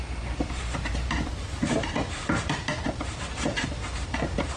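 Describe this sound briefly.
Small metal paint can being worked open by hand.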